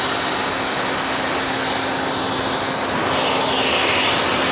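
Business-jet turbine engines running on an airport ramp: a steady high-pitched whine over a broad even rush, with a low steady hum beneath.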